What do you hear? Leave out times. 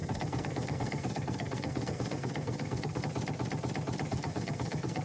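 Steam launch's steam engine running steadily, with a fast, even beat.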